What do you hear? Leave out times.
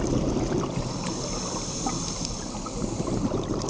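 Scuba diver breathing through a regulator underwater.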